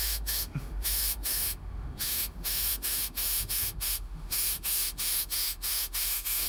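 Aerosol can of rust treatment sprayed in quick short hissing bursts, a few a second, with brief pauses between them.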